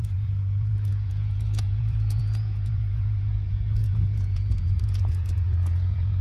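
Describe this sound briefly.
A steady low hum runs throughout, under light rustling and scattered clicks of a nylon cast net being handled as fish are picked out of it.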